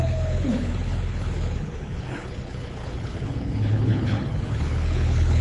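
Holstein dairy cows lowing: two deep, low moos, one at the start and another from about three and a half seconds in.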